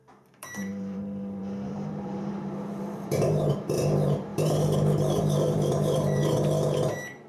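Tristar microwave oven beeps as it is started and runs with a steady hum. About two and a half seconds in, a loud crackling buzz of arcing inside the cavity sets in, breaks off for a moment, and then carries on until the oven cuts out near the end. The sparking is on the right side wall, a sign of a burnt, grease-spattered mica waveguide cover.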